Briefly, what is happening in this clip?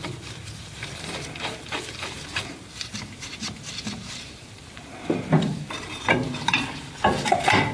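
Clicks, knocks and rubbing of metal parts being handled on a bandsaw blade sharpener as the grinding wheel and blade clamp are set up, with no motor running.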